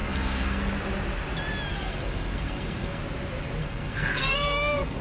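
Cat meowing twice: a short, high-pitched mew about one and a half seconds in, then a longer, lower meow about four and a half seconds in.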